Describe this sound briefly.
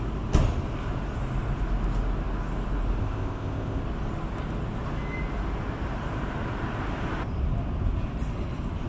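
Four short, harsh bird calls, caws, over a steady low rumble of street and wind noise.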